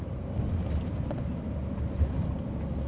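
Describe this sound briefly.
Caterpillar C13 inline-six diesel of an MCI D4500CL coach, heard from inside the passenger cabin while the bus is under way.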